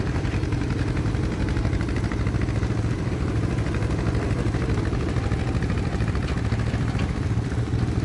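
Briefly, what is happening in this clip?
1953 John Deere 40 tractor's two-cylinder engine running steadily under load while its tractor-mounted rotary cutter mows tall grass.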